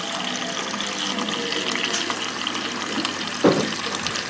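Thin stream of water from a small pump-fed fountain pouring steadily into a miniature trough, with one short thump about three and a half seconds in.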